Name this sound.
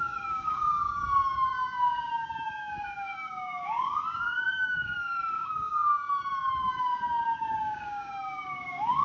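siren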